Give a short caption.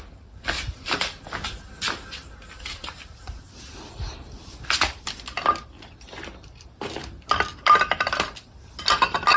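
Scattered clicks, taps and light clatter of parts being handled around a nitro RC truck whose engine is not running.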